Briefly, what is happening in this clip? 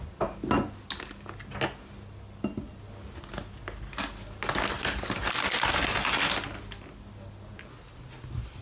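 Glassware and dishes handled on a tabletop.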